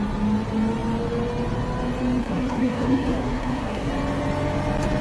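Supercharged Daihatsu Hijet mini truck engine running under load, heard from inside the cab. Its pitch rises gradually as the truck gathers speed.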